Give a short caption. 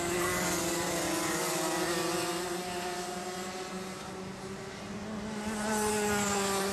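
A pack of Rotax Max Junior 125 cc two-stroke kart engines racing, several at once, their pitch rising and falling as the karts brake into and accelerate out of the corners. The sound swells as groups of karts pass, a few times.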